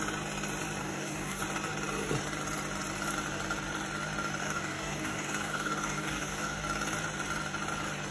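An engine idling steadily, with a brief falling squeak about two seconds in.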